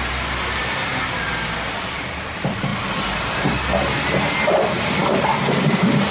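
Diesel engine of heavy machinery running steadily, with a stretch of irregular clanks and scrapes from about three to six seconds in as a wheel loader works a pile of rocks and rubble.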